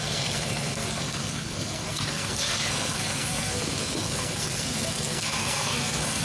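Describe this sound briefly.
Marinated chicken pieces deep-frying in hot oil in a kadai, a steady sizzle with small crackles.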